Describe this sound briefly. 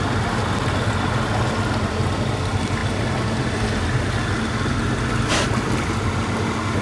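A steady low motor hum.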